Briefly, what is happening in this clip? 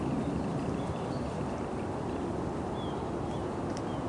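A steady low rumble.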